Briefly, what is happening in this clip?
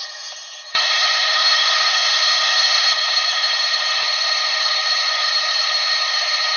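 Lathe running with a steady whine while a cutting tool scrapes into a spinning epoxy resin blank, making a hissing cutting noise.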